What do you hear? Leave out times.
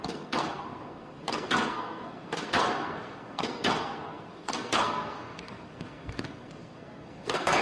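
Squash ball being struck back and forth with racquets and hitting the front wall during a warm-up rally on a glass court.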